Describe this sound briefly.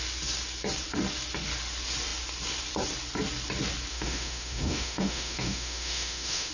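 Chopped garlic and sliced onions sizzling in oil in a stainless steel pan, sautéing toward golden brown. A wooden spatula stirs them, scraping and tapping against the pan in frequent irregular clicks over a steady hiss.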